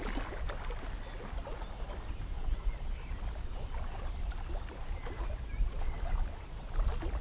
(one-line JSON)
{"title": "Unnamed Road, Weisweil, Deutschland - Plätschern am Rhein", "date": "2019-05-08 10:31:00", "description": "Sanftes Plätschern des Rhein.", "latitude": "48.22", "longitude": "7.66", "altitude": "164", "timezone": "Europe/Berlin"}